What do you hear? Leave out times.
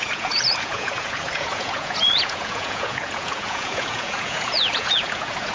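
Running water with many wild birds calling over it.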